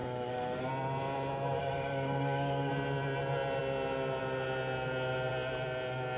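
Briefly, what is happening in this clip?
Racing powerboat's engine running flat out at high revs, a steady high-pitched whine with strong overtones.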